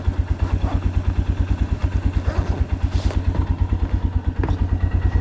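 ATV engine idling steadily with a fast, even beat, and a few short knocks and rustles over it.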